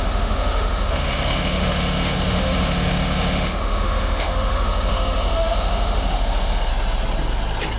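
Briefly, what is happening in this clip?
Massey Ferguson 7250 DI tractor's three-cylinder diesel engine running under load as the tractor struggles to drive out of deep mud.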